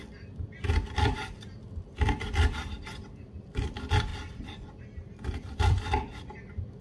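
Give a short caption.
Kitchen knife cutting on a wooden cutting board. First a mushroom is sliced, each cut ending in a sharp tap of the blade on the board.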